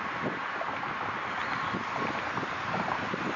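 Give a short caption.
Steady noise of passing road traffic, with wind on the microphone.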